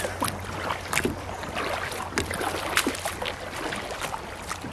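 Kayak paddling: paddle blades dipping into the creek water with small splashes, drips and occasional light knocks, in an irregular rhythm.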